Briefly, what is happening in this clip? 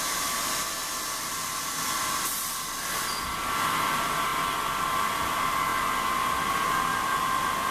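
Marble tile processing line machinery running steadily: a constant mechanical whine over a hiss.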